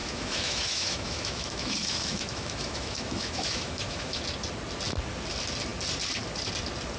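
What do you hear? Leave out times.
Yorkshire terrier puppy scrabbling and rustling about on a fleece dog bed and its plush toys.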